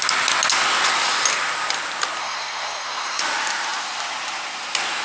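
Scattered light clicks and small knocks, a quick cluster about half a second in, from a tree climber's carabiner and lanyard gear and gloves moving against the trunk.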